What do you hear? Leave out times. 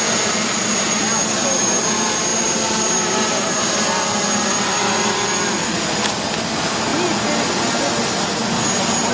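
Multirotor quadcopter flying, its electric motors and propellers giving a steady high whine, with people talking in the background.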